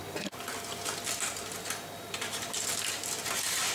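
Aluminium foil of a baked food packet crinkling and rustling as it is handled, with light clicks of a metal utensil in the foil. It is an irregular crackling, busiest near the end.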